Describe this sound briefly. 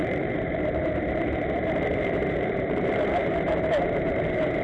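Small engines of several gas-powered stand-up scooters (Go-peds) idling together in a steady, unbroken run.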